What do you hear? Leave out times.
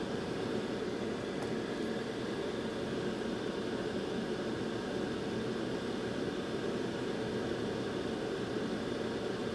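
Steady whooshing air noise from a fan-driven blower at a soldering bench, with a faint hum.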